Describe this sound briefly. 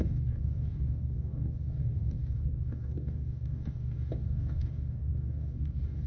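Water lapping against the plastic hull of a Hobie Pro Angler kayak on a choppy sea, under a steady low rumble, with scattered small knocks and slaps.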